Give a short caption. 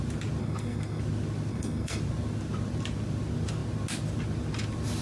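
Small plastic clicks and taps of K'Nex rods and connectors being handled and snapped together, scattered and light.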